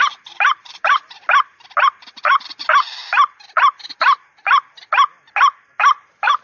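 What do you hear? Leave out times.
White-breasted waterhen calling.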